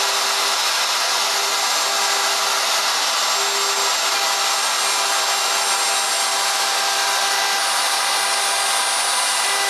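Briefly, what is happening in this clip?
DeWalt DW618 router running without a break, its 90-degree V-groove bit cutting away the background of a wooden sign: a steady motor whine over the hiss of the cut.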